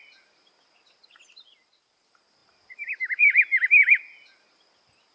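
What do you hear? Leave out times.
Rufous-browed peppershrike (pitiguari) singing.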